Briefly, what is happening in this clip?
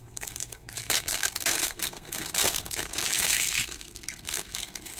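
A foil trading-card pack wrapper being torn open and crinkled by hand.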